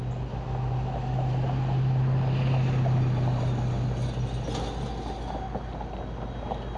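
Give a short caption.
Norfolk Southern diesel-electric locomotive running as it approaches slowly.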